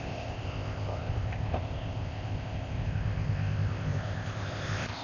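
Highway traffic on wet pavement: a steady hiss of tyres and spray, with a heavy truck's low engine drone building and then cutting off abruptly near the end.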